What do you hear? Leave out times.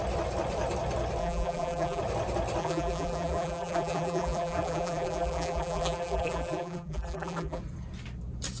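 Sewing machine running steadily, stitching a seam.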